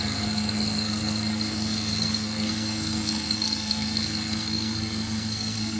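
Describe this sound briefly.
Kubota Z726X zero-turn mower running steadily while mowing, with the deck blades and the PV18 catcher's vacuum blower turning: a steady engine hum with a faint high whine.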